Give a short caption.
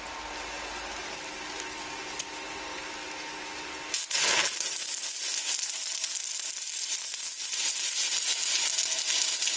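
Angle grinder grinding a groove into steel, its pitch dipping and recovering again and again as the disc bites.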